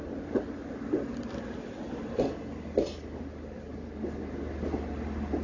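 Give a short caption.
Long Island Rail Road C3 bilevel push-pull train arriving along the platform: a low rumble that builds as the cars roll past.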